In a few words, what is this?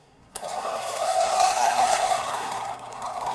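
hand mixer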